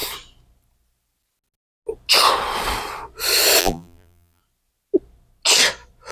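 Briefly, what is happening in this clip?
A lifter's forceful, hissing breaths as he strains through barbell preacher curl reps.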